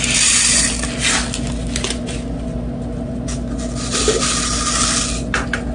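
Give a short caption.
Acrylic diamond-painting drills poured from a small plastic bag into a ridged plastic tray and rattling in it: a hissing rattle in two spells.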